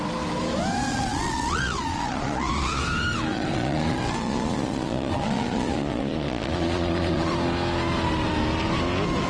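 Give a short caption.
Drifting BMW's engine revving, its pitch rising and falling again and again through the slides, over tire squeal from the spinning rear tires.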